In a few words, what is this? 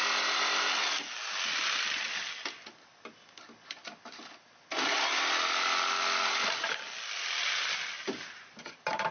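jigsaw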